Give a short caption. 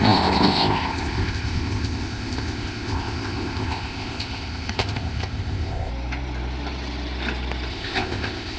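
Hydraulic excavator's diesel engine running steadily while the bucket works through rocky soil.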